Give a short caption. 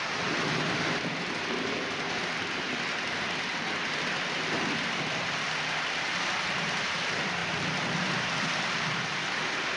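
H0-scale model freight train of tank wagons running on the layout track: a steady rolling hiss of metal wheels on the rails, with a low hum underneath.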